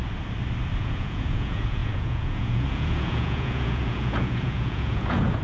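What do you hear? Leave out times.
Truck engine running steadily with road noise as the vehicle pulls slowly forward.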